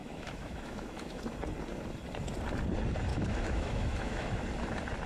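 Mountain bike rolling along a trail: wind rushing over the microphone, tyre rumble, and scattered small clicks and rattles from the bike, getting louder about two and a half seconds in.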